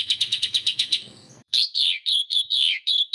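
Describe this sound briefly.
Songbird singing fast runs of repeated high notes and falling chirps, the rapid-fire 'tembakan' bursts prized in competition songbirds.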